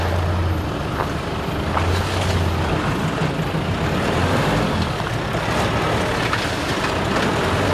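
Nissan Navara 4WD ute's engine pulling slowly up a deeply rutted, muddy track, the revs swelling and easing every second or two, with scattered knocks from the vehicle working over the ruts.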